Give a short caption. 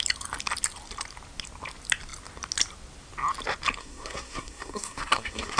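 Close-miked chewing of king crab meat coated in alfredo sauce: dense, irregular wet smacks and clicks of the mouth as the meat is chewed.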